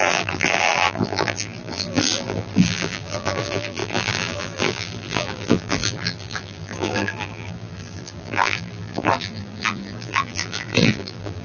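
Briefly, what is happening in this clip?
A person eating Shin Ramyun noodles and kimchi.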